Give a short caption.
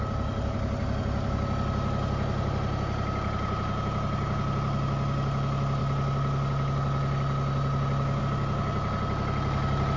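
Iseki TPC153 compact crawler tractor's three-cylinder diesel engine idling steadily, with a thin steady whine above it.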